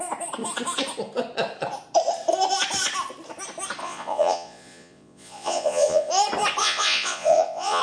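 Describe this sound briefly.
A baby laughing in repeated bouts, high-pitched giggles and laughs broken by short pauses.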